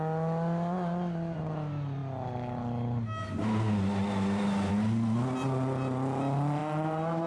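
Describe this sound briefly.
Rally car engine driven hard, its pitch climbing under acceleration and falling back again and again as the driver works through the gears and lifts for corners.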